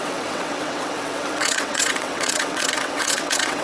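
Channel selector knob being fitted onto the top of a Motorola MTS2000 handheld radio: a quick run of faint plastic clicks and scrapes, starting about one and a half seconds in and lasting about two seconds.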